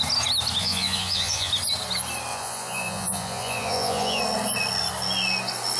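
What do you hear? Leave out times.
Summer field ambience: insects trilling steadily.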